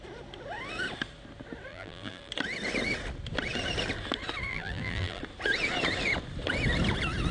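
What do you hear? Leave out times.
RC rock crawler truck's electric motor whining up and down in pitch as the throttle is worked, with clicks and knocks from the truck's tyres and chassis against logs and branches.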